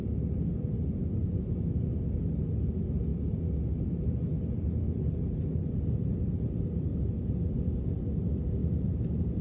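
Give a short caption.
Steady low rumble of cabin noise inside an Airbus A320-family jet airliner in flight: engine and airflow noise.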